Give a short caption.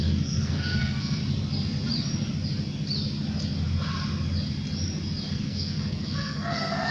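Small birds chirping in a rapid, regular series.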